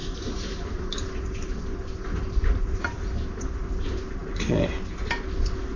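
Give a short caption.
Metal saucepan clinking and scraping against a wire mesh sieve as the last of the hot rendered beef tallow is tipped and shaken out through it.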